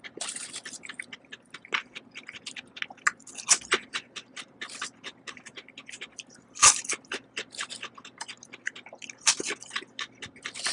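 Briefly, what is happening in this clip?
Close-miked mouth chewing of Lay's potato chips: rapid crisp crunches and crackles.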